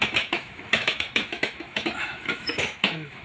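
Office chair's retractable footrest being worked by hand: a quick, irregular run of clicks, knocks and rattles from its sliding parts.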